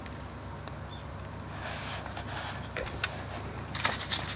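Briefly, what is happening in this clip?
Scattered small metallic clicks and taps from handling a Leica M3 camera body and its small parts.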